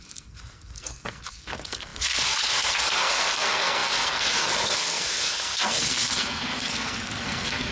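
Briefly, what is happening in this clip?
Metal tools clinking and knocking against metal and gritty sand as a freshly poured hot metal casting is dug out of its sand mold with pliers.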